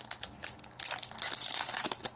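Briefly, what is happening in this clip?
Foil trading-card pack being torn open and crinkled by hand, a dense run of crackling that goes on throughout.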